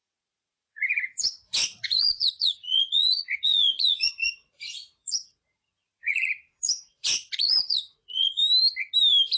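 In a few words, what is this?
magpie-robin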